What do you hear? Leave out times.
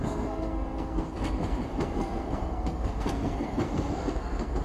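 South Shore Line electric passenger train departing.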